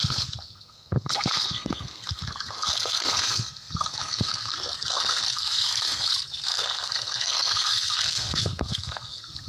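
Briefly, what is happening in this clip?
Pond water splashing and sloshing as a cast net is hauled in by hand, with water trickling and dribbling off the net.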